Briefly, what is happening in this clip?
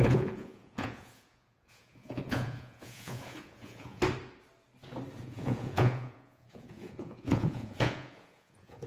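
Cabinet drawers being pulled open and pushed shut, several times in a row, each with a sliding rumble and a knock.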